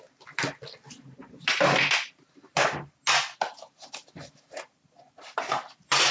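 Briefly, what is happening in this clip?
Hands handling and opening a metal trading-card tin: an irregular string of separate clicks, taps, scrapes and crinkles with short quiet gaps between them.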